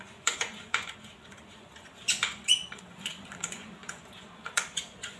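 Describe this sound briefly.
Irregular small clicks and scrapes of a screwdriver-tipped voltage tester working a terminal screw on a plastic-cased electricity meter while a wire is fitted.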